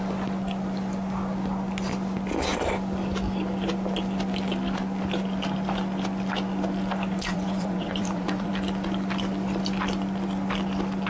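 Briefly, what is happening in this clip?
Close-miked eating of thick udon noodles.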